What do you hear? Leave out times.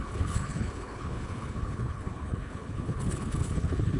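Wind buffeting the microphone and road rumble while riding a bicycle.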